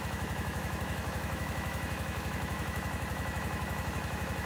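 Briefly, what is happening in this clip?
Mobile rice huller running at a steady speed while paddy is fed through it. Its engine chugs with a rapid, even pulse, with a steady high whine over it.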